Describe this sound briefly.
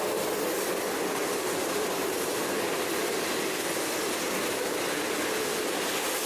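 Container freight train passing close: the steady rushing rumble of wagon wheels rolling on the rails, swelling as the front of the train goes by, with a faint regular clatter of wheels over the track.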